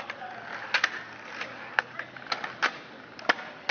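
About a dozen sharp clicks and taps at an irregular pace, some in quick pairs, close to the microphone.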